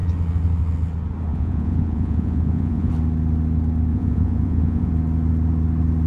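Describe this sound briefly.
Ford Capri's custom stainless steel exhaust while driving: a steady pitched exhaust drone under throttle over a deep constant rumble. The drone drops away and returns several times.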